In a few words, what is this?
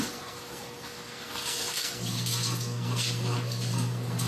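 washing machine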